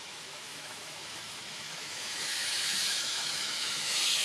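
Steam hissing from a small industrial tank steam locomotive standing in steam. It grows louder about halfway through and louder again near the end.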